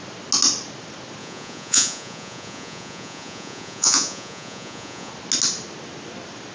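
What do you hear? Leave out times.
Small circuit-board relays on a four-channel prop controller clicking as they switch on and off while it plays back a recorded sequence.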